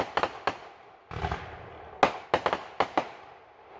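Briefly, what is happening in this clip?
Aerial fireworks going off in quick succession, with many sharp bangs. Many are led by a whistle that falls in pitch.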